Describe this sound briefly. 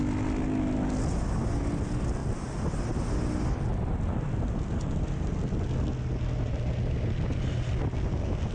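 KTM 690 SMC R's single-cylinder engine at full lap pace, its pitch rising and falling again and again as it is run up through the revs and shifted, under heavy wind rush on the onboard microphone.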